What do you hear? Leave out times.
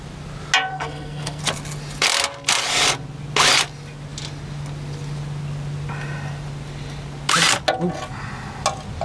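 Impact wrench rattling in a dozen or so short bursts, loosening the oil pan bolts on a Detroit Diesel 6V92 engine. A steady low hum runs underneath.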